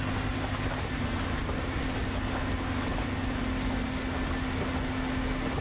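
Small car's engine running under load as it climbs a steep, rocky dirt track, a steady low drone with rumble and road noise throughout. The engine is straining on a road meant for 4x4s.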